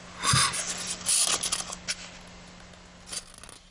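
A hand handling a paperback graphic novel on a table. There is a soft knock about half a second in, then short bursts of paper rustling as the hand takes hold of the page to turn it.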